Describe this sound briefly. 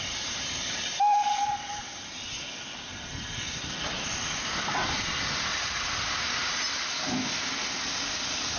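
GNR V class 4-4-0 steam locomotive No.85 Merlin hissing steam.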